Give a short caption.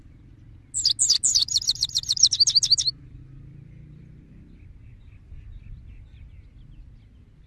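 Male goldfinch singing.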